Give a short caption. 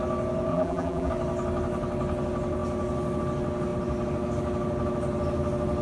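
Furnace blower motor running with a steady hum of several fixed tones over a low rumble. It sounds unhealthy: the motor has been damaged and is in big trouble.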